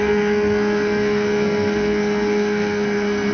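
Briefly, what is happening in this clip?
Roborock S5 robot vacuum running on carpet.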